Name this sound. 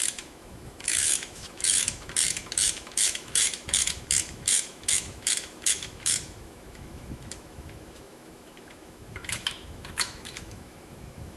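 ratchet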